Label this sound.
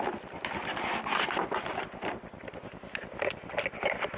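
plastic packaging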